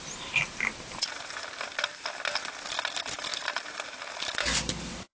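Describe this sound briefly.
Scattered clicks and light knocks of plastic blender jars and parts being handled.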